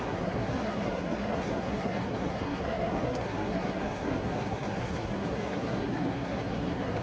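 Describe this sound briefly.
Freight train cars rolling past: the steady noise of steel wheels running on the rails.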